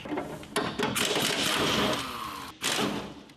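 Knocks, clicks and scraping of metal and brittle parts being handled in a car's stripped engine bay. A denser, louder scraping stretch runs from about half a second in and dies away near the end.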